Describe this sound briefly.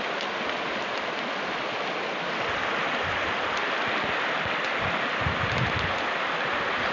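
Shallow stream running over stones.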